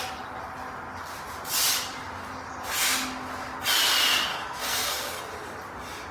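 A weightlifter's sharp, forceful breaths, about five of them, as he braces under a loaded barbell before a back squat; the loudest comes about four seconds in.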